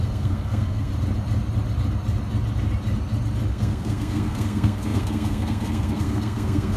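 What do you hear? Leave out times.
Chevy 4x4 van's engine on a cold start: a few clicks and rattles.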